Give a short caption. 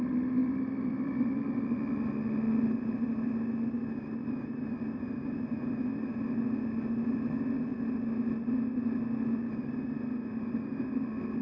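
Triumph Tiger 800XC's three-cylinder engine running steadily as the motorcycle is ridden along a dirt byway.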